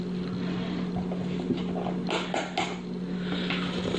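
Eating hot soup from a wooden spoon: a few quick clicks of spoon and mouth about two and a half seconds in, over a steady low hum.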